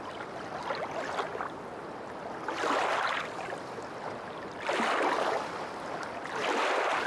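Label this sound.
water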